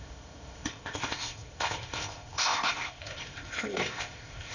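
Stainless steel slotted skimmer knocking and scraping against steel utensils while fried jantikalu are lifted from the oil and moved to a plate, in a string of short clatters, the loudest about two and a half seconds in.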